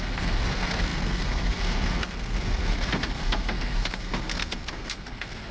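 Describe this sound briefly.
Heavy rain drumming on the roof and windshield of a 4x4, heard from inside the cab, over the vehicle's low rumble.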